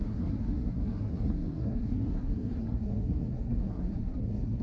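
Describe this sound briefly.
Honda CBR600RR inline-four engine running at steady highway cruising speed, heard from on the bike.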